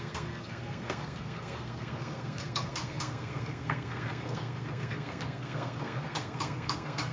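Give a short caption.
Oil sizzling steadily in a deep fryer as pieces of karaage fried chicken cook, with a low steady hum underneath.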